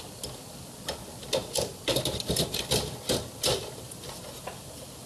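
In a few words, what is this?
printer parts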